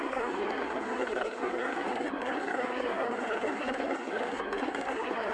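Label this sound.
background noise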